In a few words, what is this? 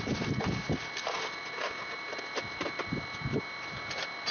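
tool handling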